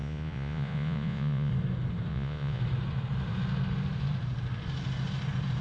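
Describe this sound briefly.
Heavy diesel farm tractor engines running at a steady drone.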